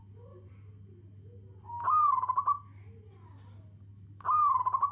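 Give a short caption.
Zebra dove (local perkutut) cooing.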